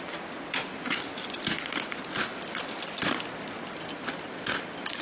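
Steel crampon front points kicking and scraping into hard ice in a series of irregular sharp crunching strikes, with some metallic clinking, as the climber front-points on steep ice.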